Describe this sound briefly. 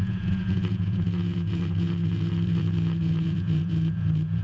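Snowmobile engine running under way on a trail.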